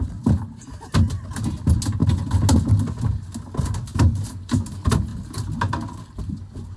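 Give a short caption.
Irregular knocks and bumps on a body-worn camera and against the boat, over a steady low rumble of wind and handling noise on the microphone.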